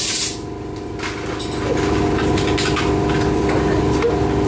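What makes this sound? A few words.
machine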